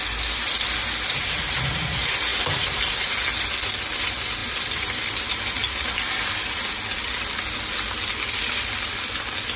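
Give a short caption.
Seasoned chicken breast strips frying in hot olive oil in a pan.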